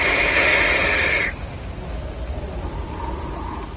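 A long drag on a vape, a Pulse mod with an Athena atomizer: a steady hiss of air drawn through the firing coil that cuts off suddenly about one and a half seconds in, followed by a softer breathy exhale of the vapour.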